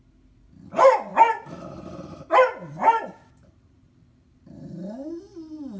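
A dog barking at something outside the window: two pairs of sharp barks, a low growl between them, then a drawn-out cry near the end that rises and falls.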